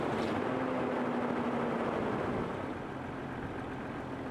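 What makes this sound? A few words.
car engine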